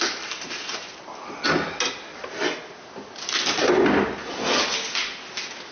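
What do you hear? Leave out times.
Blue painter's tape being pulled off the window glass and handled: a string of short rasps and rustles with light knocks.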